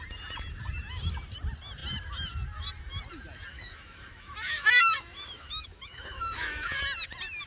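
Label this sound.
gull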